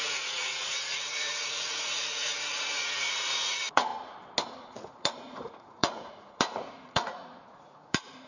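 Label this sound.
power tool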